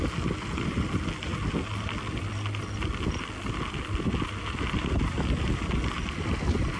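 Wind buffeting the microphone of a camera riding on a moving bicycle, with irregular low rumbling gusts over a steady hiss of the tyres rolling on a crushed-gravel trail.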